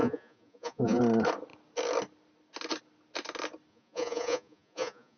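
Torque wrenches being handled and slid about on a workbench: a series of about eight short scraping rubs. A brief voiced sound comes about a second in.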